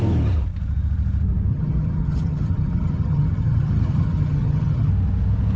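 ATV engine revving hard, dropping off about half a second in, then idling steadily at low revs.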